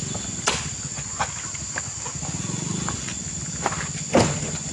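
Two sharp, heavy impacts, about a second in and again near the end, with a few lighter knocks between, as oil palm fresh fruit bunches are loaded and land on a truck's bed. A low steady hum and a thin high steady tone run underneath.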